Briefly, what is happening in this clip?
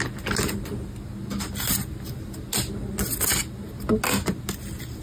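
Foil Pokémon booster-pack wrappers crinkling in the hand as the packs are handled, a scatter of short crackles with quiet between them.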